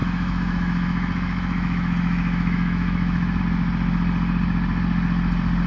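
Kubota L2501 tractor's three-cylinder diesel engine running steadily at an even pitch as it drags dirt along a gravel driveway.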